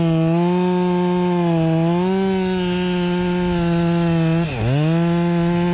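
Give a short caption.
Two-stroke chainsaw running at high revs in a cut, its pitch wavering under load.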